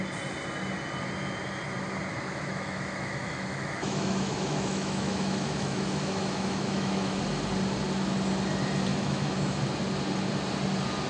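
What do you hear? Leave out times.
Comeng electric suburban train standing at a station platform.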